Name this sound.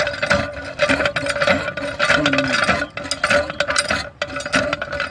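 hand pump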